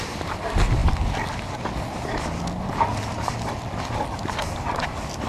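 Footsteps and a golden retriever's claws clicking on an asphalt street as it is walked on a leash, with a low thump about half a second in.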